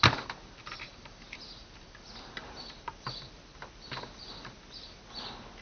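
Small clicks and taps of metal parts being handled at a circular saw motor's carbon-brush holder, with one sharp, louder click about a third of a second in. Birds chirp repeatedly in the background.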